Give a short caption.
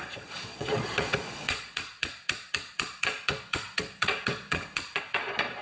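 Ball-peen hammer tapping a steel hinge pin into a spring-loaded mower stop-bar housing.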